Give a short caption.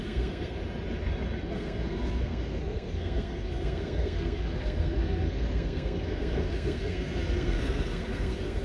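Freight cars of a mixed freight train rolling past: a steady rumble of steel wheels on the rails that runs on without a break.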